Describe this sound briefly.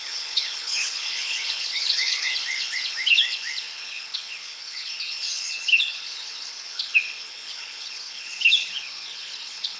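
Small birds chirping.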